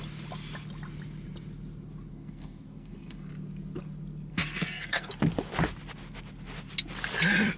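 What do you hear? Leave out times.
Steady low hum of a car's cabin with the engine running.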